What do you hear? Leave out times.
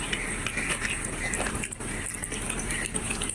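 Close-miked eating sounds of a person eating rice and mutton curry by hand: wet chewing and lip smacking.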